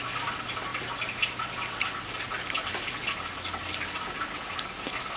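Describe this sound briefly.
A German Shepherd licking and mouthing a Chihuahua puppy: faint wet licking and smacking with scattered small clicks.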